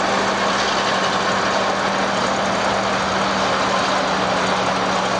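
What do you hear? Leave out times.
Heavy diesel engines of a hydraulic excavator and an AEC Mercury tipper lorry running steadily while the excavator loads the lorry.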